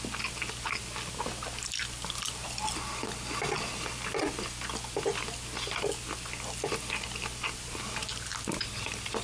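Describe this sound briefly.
Close-miked chewing and biting of a person eating sausage and scrambled eggs, with short sharp clicks and mouth sounds scattered throughout.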